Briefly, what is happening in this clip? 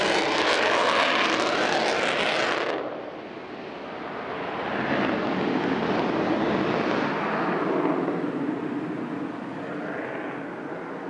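Twin J79 turbojet engines of a JASDF F-4EJ Kai Phantom II running loud and steady as the jet taxis.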